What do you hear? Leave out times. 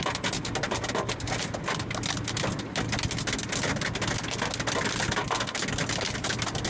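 Hailstones pelting down on a car and the paving around it, heard from inside the car: a dense, steady rattle of countless small hits.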